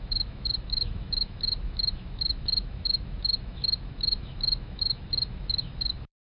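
Cricket-like chirping: short high chirps repeating evenly, about three a second, over a low background rumble. It cuts off suddenly near the end.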